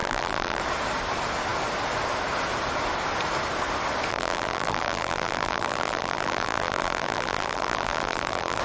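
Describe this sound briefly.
Steady rain: an even, continuous hiss of falling rain that holds the same level throughout.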